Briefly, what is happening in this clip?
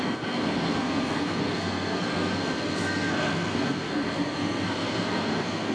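Tunisair Boeing 727's three JT8D turbofan engines running at low taxi power as it taxis, a steady jet rumble with a faint thin whine.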